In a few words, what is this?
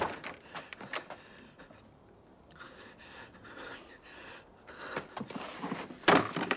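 knocks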